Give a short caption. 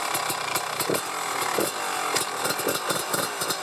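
Beta RR 300 single-cylinder two-stroke enduro engine with a full FMF exhaust running with a rapid, uneven crackle at low revs as the bike pulls off.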